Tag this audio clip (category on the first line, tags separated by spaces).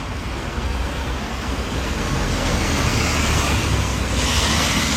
Sound effects > Vehicles
automobile car outside vehicle